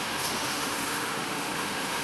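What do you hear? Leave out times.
Vacuum cleaner running steadily through its hose and curved handle, with a steady motor whine and a scatter of quick clicks and rattles as small plastic beads are sucked up the hose.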